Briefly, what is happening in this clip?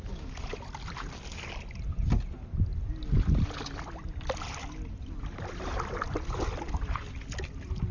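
Water sloshing and splashing around a person wading in shallow muddy water.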